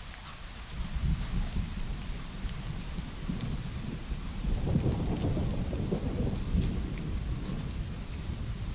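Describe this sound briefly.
Steady rain falling.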